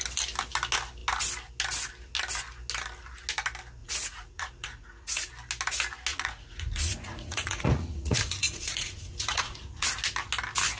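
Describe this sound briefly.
Aerosol spray-paint cans hissing in short bursts.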